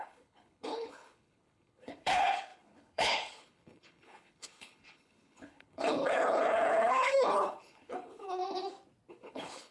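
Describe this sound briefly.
Bulldog puppy fussing in protest at her bath: many short, sharp barks and yaps, broken by three longer, wavering complaining calls.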